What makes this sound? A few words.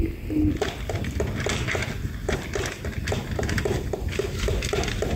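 paper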